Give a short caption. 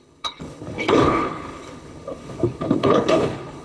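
Cordless ratchet running on a bolt at a tractor's fan drive pulley, in two long runs of steady motor whir.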